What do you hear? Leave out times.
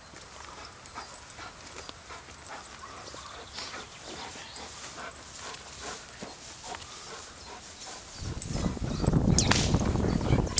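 Dutch Shepherd barking during bite-work training.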